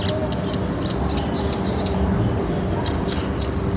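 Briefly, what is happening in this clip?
Puppy gnawing on a wooden stick, with scattered faint clicks and crunches, over a steady low hum and faint bird chirps.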